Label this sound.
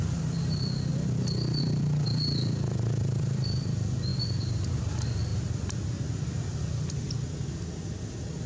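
engine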